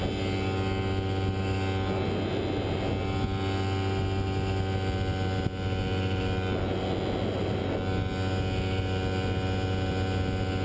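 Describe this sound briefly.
Falcon XP ultralight's engine and propeller droning steadily in cruise, heard from the cockpit with rushing wind on the microphone.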